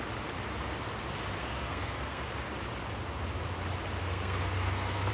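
Steady outdoor hiss and rumble, with a low engine-like drone that grows stronger about halfway through.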